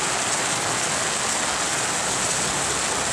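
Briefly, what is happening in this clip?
Heavy rain falling steadily, a continuous loud hiss.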